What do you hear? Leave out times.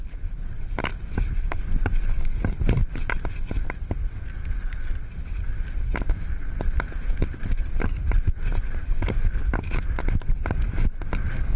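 Mountain bike riding down a dirt trail, heard from a camera mounted on the bike: the tyres' steady rumble on the dirt, with frequent irregular clatters and knocks as the bike goes over bumps, and wind on the microphone.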